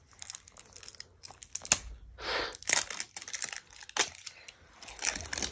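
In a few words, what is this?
plastic wrap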